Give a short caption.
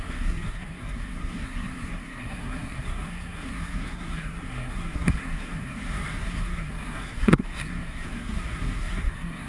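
Wind rushing over a helmet-mounted camera's microphone and skis scraping on the snow while skiing downhill.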